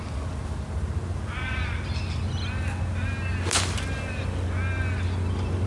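Sharp crack of a golf iron striking the ball on a half-swing low punch shot, once, about three seconds in; it is by far the loudest sound. A bird calls several times in short repeated bursts just before and just after the strike.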